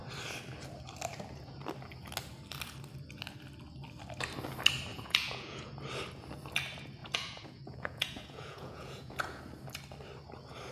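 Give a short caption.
Close-up chewing and crunching of KFC fried chicken wings, with irregular sharp crunches and mouth noises throughout. A steady low hum runs underneath.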